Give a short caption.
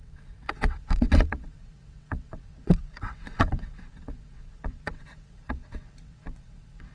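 Handling noise of hands moving a small fishing hook and picking up a pair of scissors close to the microphone.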